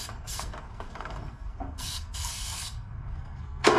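Aerosol starting fluid (ether) sprayed in four short hissing bursts into the open carburettor intake of a Briggs & Stratton lawn tractor engine. Near the end the engine cranks and catches, starting with a sudden loud jump on the ether.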